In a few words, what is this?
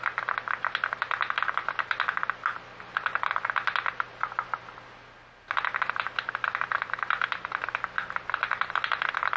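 mechanical keyboard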